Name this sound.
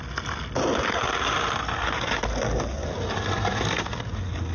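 skateboard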